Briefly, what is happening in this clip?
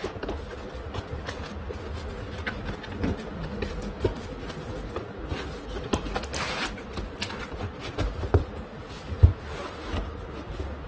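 Cardboard boxes and a small metal-cased network switch being handled on a desk: scattered knocks, taps and cardboard rustling as things are set down, moved and packed into foam-lined boxes.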